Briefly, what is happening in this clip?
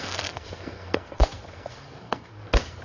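Aerial firework shells bursting in quick succession, dozens of sharp bangs one after another, as in a fireworks finale.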